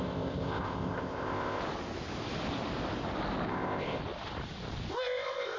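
Wind rushing over the microphone of a skier moving downhill at speed. About five seconds in, a person lets out a high, wavering whoop lasting about a second.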